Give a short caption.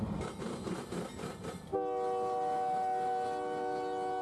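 Union Pacific freight train led by a GE C44AC diesel locomotive: the engines rumble louder as it approaches.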